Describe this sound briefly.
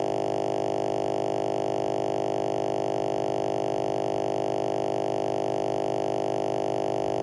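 Steady buzzing drone from a laptop that has crashed to a Windows blue screen: the frozen sound card keeps repeating its last scrap of audio as one unbroken tone.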